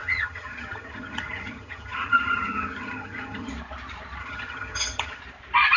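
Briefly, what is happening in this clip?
A rooster crowing.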